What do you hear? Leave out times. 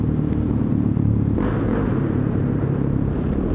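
Motorcycle engine running at cruising speed, with road and wind noise on a helmet camera, heard inside a road tunnel.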